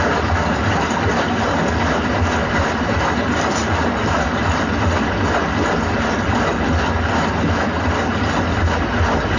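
Beko front-loading washing machine tumbling its drum mid-wash: water sloshing and splashing inside, over a steady low hum.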